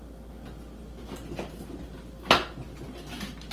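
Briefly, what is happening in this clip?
Clicks, snaps and small clatters from the locking tabs of an LG 32GK850G monitor's LCD panel frame as they are pried and unclipped by hand. There are three sharper snaps.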